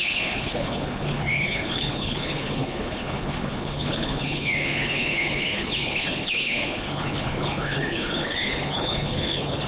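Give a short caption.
Birds chirping: scattered short chirps and quick falling whistles over a steady background hiss, with a low hum that comes and goes.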